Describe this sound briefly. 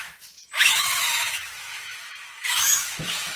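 Electric RC car's motor and Traxxas Stampede gearbox whining in about five short bursts as the car speeds up and slows down, the pitch rising and falling with each burst of throttle.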